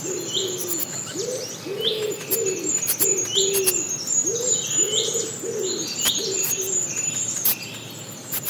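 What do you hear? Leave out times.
Many small birds chirping in short, sharp notes throughout.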